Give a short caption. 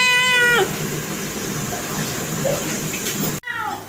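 A kitten meowing.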